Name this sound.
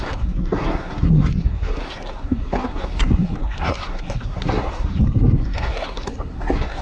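kayak paddle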